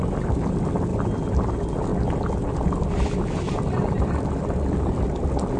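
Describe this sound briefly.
Curry gravy boiling hard in a wok: a steady, dense bubbling and crackling.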